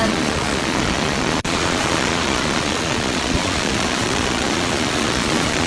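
Steady rush of a rocky mountain river running through rapids, an even hiss of white water, broken off for an instant about one and a half seconds in.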